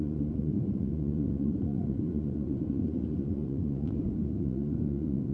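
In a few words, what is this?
jet engine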